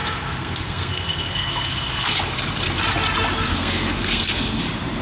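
Pond water sloshing and trickling as a seine net is hauled through it by men wading in the shallows, with a couple of faint splashes.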